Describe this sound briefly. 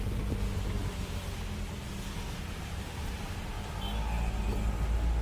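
Engine of a moving vehicle running steadily, heard from inside, with a low rumble and hiss from the wet road.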